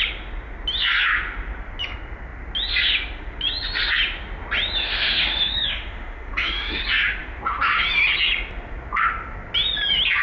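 Newborn baby macaque crying: a string of shrill, arching squeals, about one a second, some short and some drawn out.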